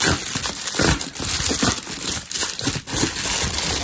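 Plastic bubble mailer crinkling and tearing as it is pulled open by hand, with two sharp, loud rips near the start, followed by steady crinkling as a hand reaches inside.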